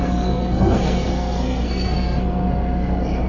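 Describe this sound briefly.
Steady engine and drivetrain hum of a BredaMenarinibus Avancity+ CNG city bus heard from inside the cabin.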